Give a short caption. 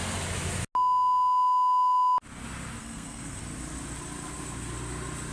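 A censor bleep.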